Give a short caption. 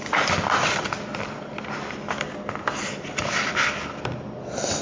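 Paper book pages rustling and crinkling as they are handled and turned, with sharp crackles.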